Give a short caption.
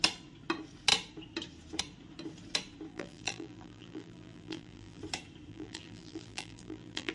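Kitchen knife cutting set cornflour jelly in a steel plate, the blade tapping and scraping on the metal base with each stroke.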